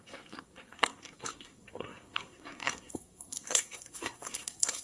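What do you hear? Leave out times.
A person eating spicy seafood close to the microphone.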